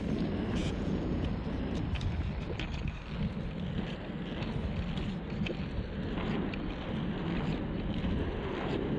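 FR325 inline skate wheels rolling over asphalt with a steady rumble, mixed with wind buffeting the microphone.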